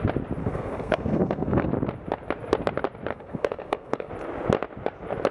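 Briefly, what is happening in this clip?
Fireworks going off in quick succession: a dense, continuous run of bangs and crackling, with some bangs much louder than the rest.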